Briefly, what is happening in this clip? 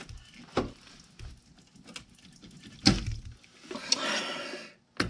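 Hands handling rubber hoses and wiring in a car's engine bay: scattered light knocks and rustling.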